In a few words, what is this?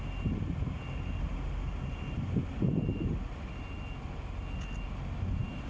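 truck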